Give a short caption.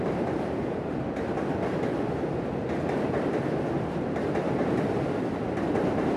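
An R188 subway train pulling out of the station.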